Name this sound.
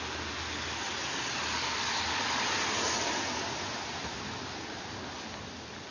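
car traffic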